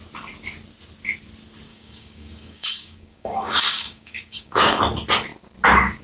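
Close-up eating sounds of someone biting and chewing a hot dog topped with cabbage: faint wet mouth clicks at first, then from about three seconds in a run of loud, moist chewing bursts.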